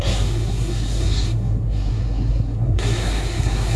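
Steady low hum inside a parked car, with a man breathing out softly through his nose twice, once near the start and again about three seconds in.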